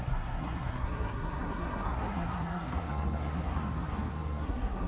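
Steady road traffic noise: a low rumble of passing cars.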